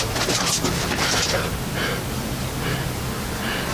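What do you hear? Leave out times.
Close hand-handling sounds.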